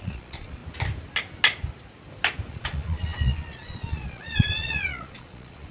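A kitten meowing several times in short, arching calls, the last one the loudest and longest. Before that, a few light clicks.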